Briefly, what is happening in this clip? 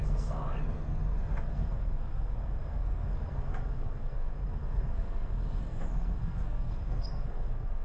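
A large 61-seat bus driving at highway speed, heard from inside the cabin: a loud, steady low rumble of engine and road noise, with light rattles and squeaks from the bus body.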